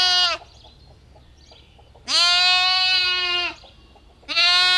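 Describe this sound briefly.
A lamb bleating again and again, about nine separate bleats.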